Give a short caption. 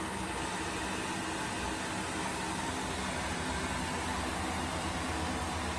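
Small electric blower fans of Airblown inflatables running steadily to keep them inflated: a constant whirring rush with a low hum.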